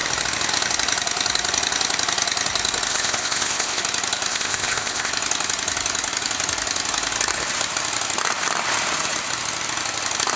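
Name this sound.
motorcycle engine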